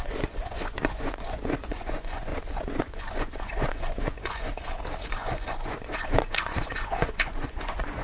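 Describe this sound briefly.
Close-miked chewing of powdery frost ice: a dense, irregular run of soft crunches and crackles.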